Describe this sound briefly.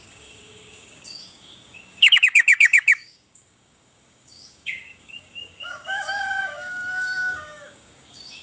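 Yellow-vented bulbul (trucuk) calls.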